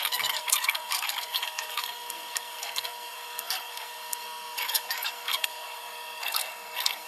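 Suit-trouser cloth being handled and folded on a table, rustling in short irregular spells that thin out for a while mid-way; a steady faint electrical whine sits underneath.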